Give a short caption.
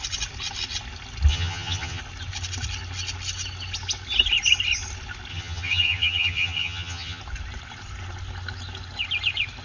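Northern mockingbird singing: a long string of varied phrases, each note pattern repeated several times before switching. Under it runs the steady splash of a pond waterfall spillway fed by the pond pump, with occasional low rumbles.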